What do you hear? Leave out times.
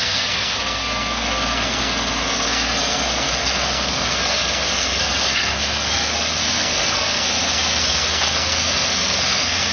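John Deere 9530 articulated tractor's six-cylinder diesel running steadily under heavy load while pulling a cultivator through stubble, with the hiss and rattle of the discs and tines working dry soil.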